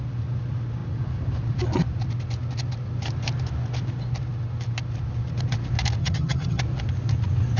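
Small loose metal screws clinking and rattling as fingers rummage through a plastic box full of them. The clicks come irregularly, with the sharpest one about one and a half seconds in, over a steady low hum.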